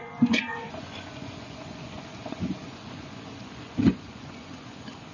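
Oil sizzling steadily in a metal kadai as diced potatoes, peanuts and curry leaves fry, after a second of a slotted metal ladle scraping and clinking against the pan; a single knock about three and a half seconds in.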